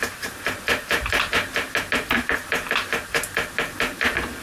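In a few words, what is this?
paintbrush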